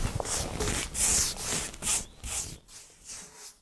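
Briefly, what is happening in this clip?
Paintbrush strokes of chalk paint on a pine chest of drawers: repeated short, scratchy brushing.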